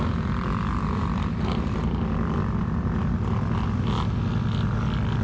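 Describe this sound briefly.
ATV engine running steadily close by, with other ATVs revving across the field, their engine pitch rising and falling in repeated swells.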